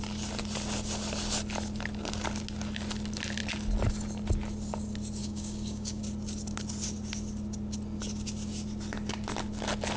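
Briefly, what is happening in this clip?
Hands squeezing and crushing yellow reformed chalk blocks in a bowl of loose powder: irregular soft crackling and crumbling.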